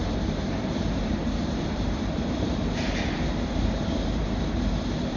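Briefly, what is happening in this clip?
A steady low mechanical hum with a constant tone in it, unchanging throughout, with a few faint light clicks.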